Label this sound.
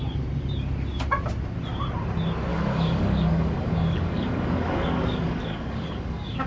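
turkey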